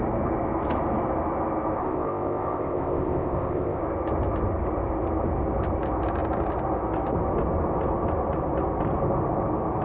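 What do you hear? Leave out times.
Layered dark ambience soundscape.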